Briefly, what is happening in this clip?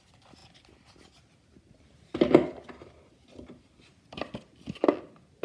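Handling of plastic vacuum-cleaner parts.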